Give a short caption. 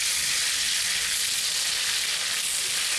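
Slices of eggplant sizzling as they fry in hot mustard oil in a kadai.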